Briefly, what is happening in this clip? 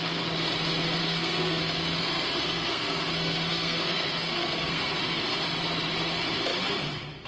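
Electric countertop blender motor running steadily on a liquid mixture with a loud hum.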